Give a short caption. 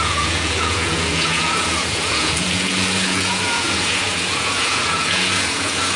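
Whole pomfret and sliced bitter melon sizzling in a wok of oil and black bean garlic sauce: a steady hiss like light rain.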